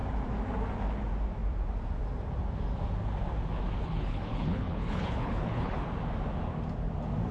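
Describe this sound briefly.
City street ambience.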